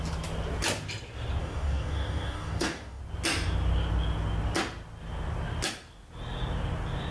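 Arc welder transformer buzzing steadily, with five sharp snaps spread through it, each followed by a brief drop in level.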